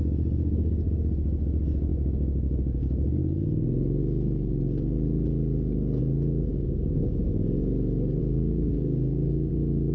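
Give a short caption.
Polaris RZR side-by-side's engine running on a trail ride, its pitch rising and falling as the throttle is worked and steadier in between, with a few faint knocks.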